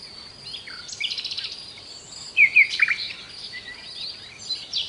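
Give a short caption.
Birdsong: several birds singing in turn with chirps, whistled phrases and fast trills, over a faint, steady, high pulsing in the background.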